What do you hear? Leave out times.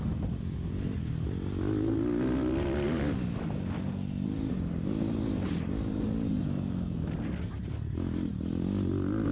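Minibike engine heard from on board, revving up and dropping back over and over as the bike accelerates out of turns and shifts through its gears on a rough dirt track.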